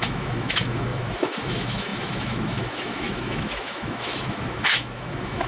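Hands working the bass control knob of a Yamaha RX-495 stereo amplifier, with small clicks and scrapes as the knob is turned, pulled off its shaft and pushed back on. Two short hisses, about a second in and near five seconds, are the loudest sounds, over a faint steady low hum.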